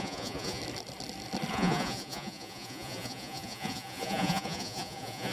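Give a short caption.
Racing bicycle ridden at speed, heard through a camera clamped to its handlebar: continuous rattly road and drivetrain noise with many small knocks, swelling and easing as the ride goes on.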